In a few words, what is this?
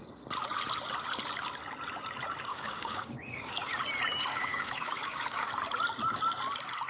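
water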